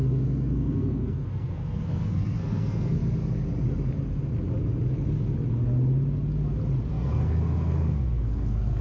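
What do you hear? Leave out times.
Hot rod and street rod engines running as the cars drive out past.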